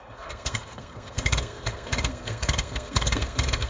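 Antique engine running at idle with a rhythmic clatter of about two strokes a second, fading in at the start.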